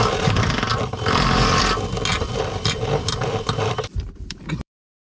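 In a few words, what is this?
power drill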